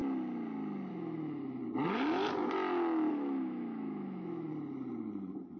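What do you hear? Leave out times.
Chevrolet C7 Corvette Grand Sport's 6.2-litre V8 through an AWE Touring Edition cat-back exhaust, revved with no load.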